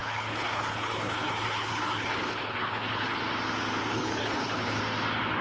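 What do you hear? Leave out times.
A steady machine drone, engine-like, with a fine rapid pulse.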